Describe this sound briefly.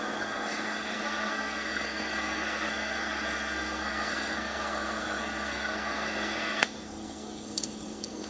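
TIG welding arc running on the steel outer race of a taper roller bearing, melting it so the race shrinks and can be pulled from its blind bore.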